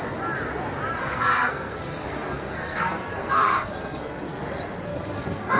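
Crows cawing: several short harsh calls a second or two apart, the loudest near the end.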